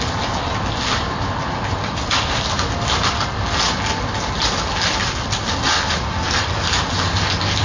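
Tissue paper rustling and crinkling as it is handled and pulled at around a handbag. The crinkles come irregularly, the sharpest about three and a half and five and a half seconds in.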